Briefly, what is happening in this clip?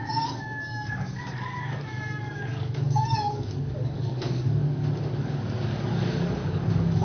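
Chickens calling.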